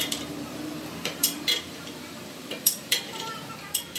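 Pipe wrench working the threaded rod of a steel tool bolted to a truck wheel hub: irregular sharp metal clinks and scrapes as the wrench bites and slips on the rod, over a steady low hum.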